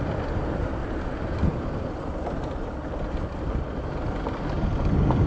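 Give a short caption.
Steady rumble of wind and road noise from a moving vehicle, heaviest in the low end, with no clear engine note standing out.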